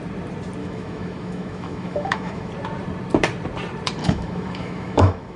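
Light kitchen clatter: about six scattered clicks and knocks of containers and utensils being handled, the loudest near the end, over a faint steady hum.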